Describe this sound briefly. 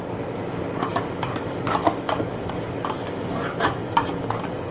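A spoon clinking and scraping against a metal cooking pot as spoonfuls of yogurt are added to chicken in gravy. About a dozen short, irregular taps come in small clusters over a steady low background noise.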